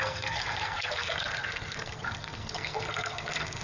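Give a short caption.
A metal ladle stirring coconut milk in an aluminium pot, the ladle clinking and scraping against the pot over the sloshing liquid. It comes in several stretches that stop and start abruptly.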